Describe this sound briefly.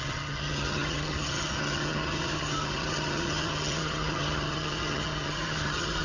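Outboard motor of a small open skiff running steadily, with wind and rushing water.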